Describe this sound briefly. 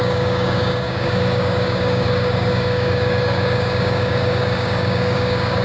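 GE 7FDL-12 diesel prime mover of a GEU-20 locomotive idling with a steady hum and whine.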